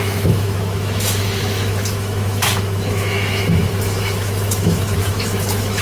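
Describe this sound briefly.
Cold Steel Spectre knife cutting through raw chicken on a plastic cutting board: a few scattered clicks and taps as the blade works through the meat and joints, over a steady low hum.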